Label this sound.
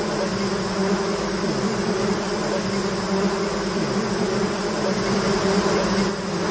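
bees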